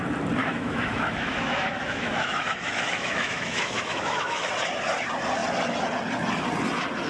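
Aermacchi MB-339 jet trainer in flight, its Rolls-Royce Viper turbojet giving a steady rushing jet noise.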